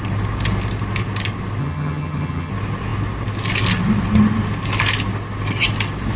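Match Attax trading cards being handled by hand: a few short, crisp rustles and flicks of card, the clearest around the middle, over a steady low hum in the room.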